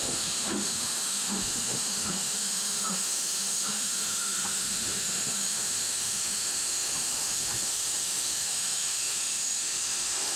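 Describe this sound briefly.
Steady, continuous hiss of escaping steam from BR Standard Class 4 2-6-4 tank steam locomotive 80080.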